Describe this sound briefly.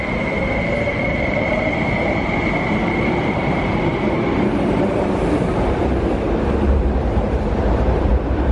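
MTR SP1900 electric multiple unit pulling out of a station and accelerating away, with a steady high electric whine from its traction equipment over the rumbling of its wheels on the rails.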